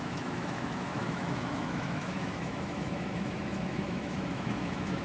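Battered croaker pieces sizzling steadily in hot frying oil, over a low steady hum.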